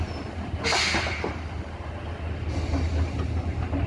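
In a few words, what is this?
dump truck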